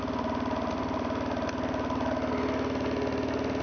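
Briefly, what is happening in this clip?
Bedini SG pulse motor running steadily.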